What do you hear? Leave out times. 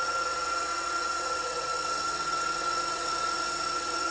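High-speed power tools grinding and drilling out bonnet-pin slots in a carbon fibre bonnet: a steady high whine that changes pitch across several cut-together stretches.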